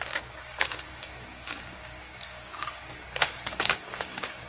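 Irregular crackles and clicks from a plastic snack pouch of fruit crisps being handled.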